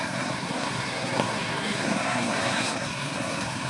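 Radio-controlled model speedboats running steadily across the water, a thin steady motor whine over a hiss of water.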